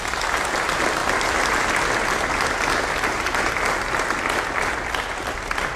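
Congregation applauding, building quickly at the start and tapering off near the end.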